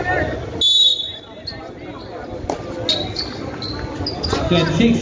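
A basketball bouncing on a hard outdoor court among players' voices. A short, shrill whistle blast, the loudest sound, comes about a second in.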